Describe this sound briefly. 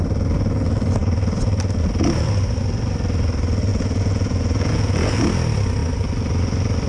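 Yamaha WR250 trail bike's single-cylinder engine running steadily on a slow climb up a rocky track, with other dirt bikes running just ahead. A few faint clicks come through.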